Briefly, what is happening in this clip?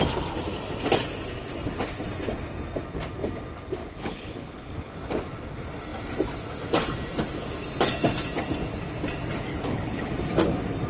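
Passenger coaches rolling slowly along the track, their wheels giving irregular sharp clicks and knocks over rail joints and points, with brief thin wheel squeals.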